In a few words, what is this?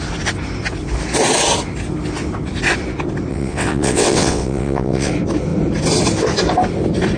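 snow shovel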